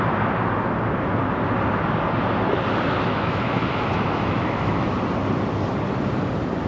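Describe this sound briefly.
Road traffic running past on a multi-lane road, a steady rushing hum of tyres and engines.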